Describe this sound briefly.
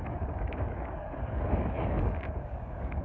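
Wind buffeting the microphone.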